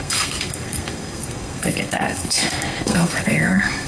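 Paper sticker strips and sheets being handled and pressed onto a planner page: light rustling and small clicks and taps. A brief murmured voice comes twice, in the middle and near the end.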